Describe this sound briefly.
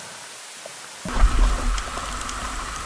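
Underwater camera audio.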